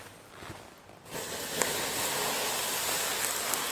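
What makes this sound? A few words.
ambient noise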